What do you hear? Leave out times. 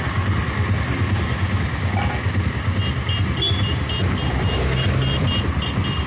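Road traffic heard from a moving vehicle: a steady engine rumble with passing vehicles and horns honking.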